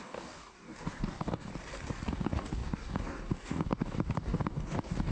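Mountain bike rattling down a rough trail, with a dense run of sharp knocks and clatters and wind on the microphone.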